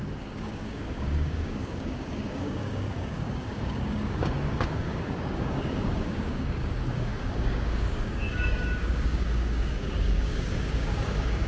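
Street ambience with road traffic: a low rumble of vehicles that grows louder in the second half, with a faint click about four and a half seconds in.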